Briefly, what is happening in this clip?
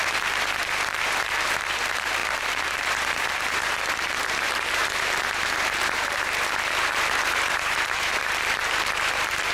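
Audience applauding: dense, steady clapping that breaks out all at once and holds at an even level.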